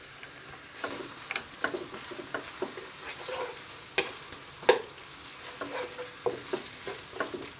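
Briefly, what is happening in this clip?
Chopped onion sizzling quietly in hot oil in a wok, stirred with a wooden spatula that scrapes and taps against the pan in many irregular strokes.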